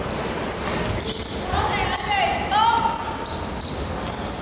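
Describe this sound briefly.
Basketball shoes squeaking again and again on a hardwood gym floor during play, with players' shouts and a ball bouncing, all echoing in a large hall.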